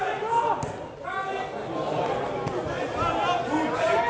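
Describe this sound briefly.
Many people talking at once: a steady babble of overlapping voices with no single clear speaker.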